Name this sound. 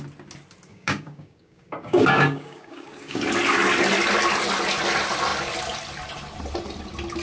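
toilet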